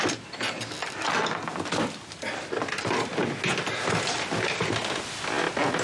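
Metal tools clinking and clattering while being rummaged through in a toolbox: an irregular run of small clicks and knocks.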